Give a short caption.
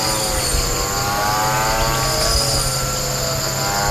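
Chickens clucking.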